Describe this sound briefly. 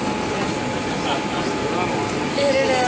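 Steady rumble inside a Boeing 787-8 airliner cabin as it touches down and rolls out along the runway, with voices over it.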